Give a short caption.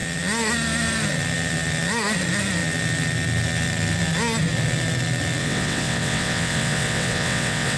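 Small two-stroke nitro glow engine of a 1/10-scale RC monster truck idling through its warm-up.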